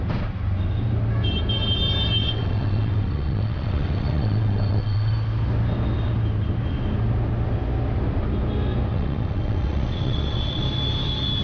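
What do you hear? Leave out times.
Auto-rickshaw engine running steadily from inside the open cab as it drives through traffic, with vehicle horns tooting repeatedly: short toots and brief honks come several times.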